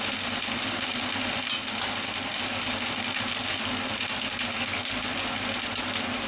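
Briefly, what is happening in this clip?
Daikon steaks frying in an oil-filled pan.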